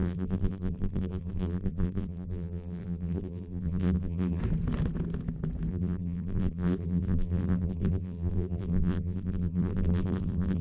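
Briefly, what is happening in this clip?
Mountain bike riding fast down a dirt singletrack: wind on the camera's microphone over the rolling of knobby tyres on dirt. Constant rattling knocks come from the bike as it runs over bumps and roots.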